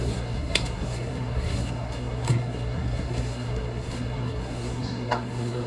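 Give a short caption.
A few light metallic clicks and clinks as pump fittings and connector nuts are handled and fitted onto a boiler feed pump's heat exchanger, over a steady low hum.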